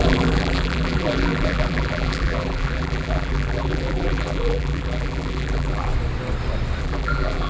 Yilan City, Taiwan - Rainy Day
In the convenience store door, Rainy Day, Voice traffic on the street, Voice conversations between young people, Binaural recordings, Zoom H4n+ Soundman OKM II